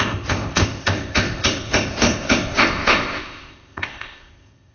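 Hammer tapping the toe link pinch bolt through the rear steering knuckle of a Ford Explorer: a run of about eleven sharp metal strikes, roughly three a second, then one more about a second later.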